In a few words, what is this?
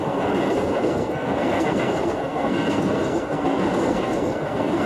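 railroad crossing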